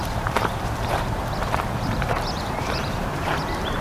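Footsteps crunching on a gravel road at a steady walking pace, about two steps a second.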